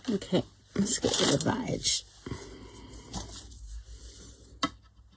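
Paper and thin card rustling as a collaged tag is handled and folded by hand. There is a single sharp tap about four and a half seconds in, as a plastic scoring ruler is set down on it.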